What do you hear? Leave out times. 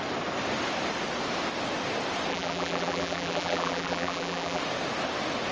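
Murchison Falls on the Victoria Nile: white water pouring over and between rock ledges, a loud, steady rushing roar that never lets up.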